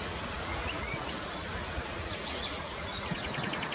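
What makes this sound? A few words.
birds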